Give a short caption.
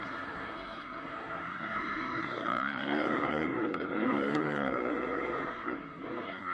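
Honda CRF 250 four-stroke single-cylinder motocross engine under race throttle, its pitch rising and falling again and again as the rider accelerates and shuts off, with a few short clicks in between.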